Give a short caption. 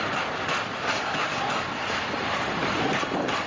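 Open-top freight wagons of a long freight train rolling past, their wheels making a steady rumble on the rails with many quick clicks.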